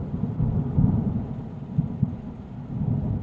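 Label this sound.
rumble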